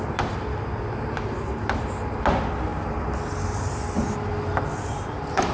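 Chalk writing on a chalkboard: sharp taps of the chalk against the board, the loudest about two seconds in and another near the end, with scratchy strokes of chalk in between.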